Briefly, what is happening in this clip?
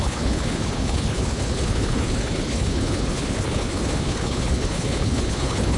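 Steady rushing of a large waterfall: an even, unbroken noise of falling water.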